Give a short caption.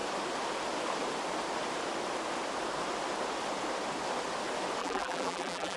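River water running over rocks in a shallow riffle: a steady rushing and burbling.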